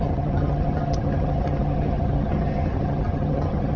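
PSA HDi diesel engine idling steadily at about 740 rpm.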